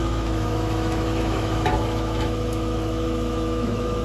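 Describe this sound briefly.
An engine running steadily with a low drone, holding an even pitch.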